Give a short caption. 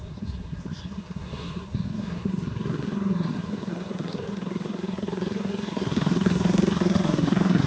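A small motorcycle engine running steadily.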